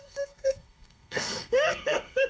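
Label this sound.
crying voice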